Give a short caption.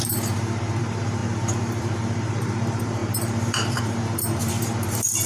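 Bangles jingling and clinking against a stainless-steel bowl as a hand mashes banana and mixes in flour.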